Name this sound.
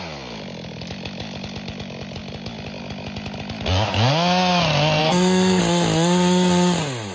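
chainsaw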